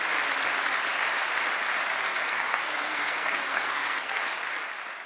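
Audience applauding steadily, then cutting off abruptly near the end.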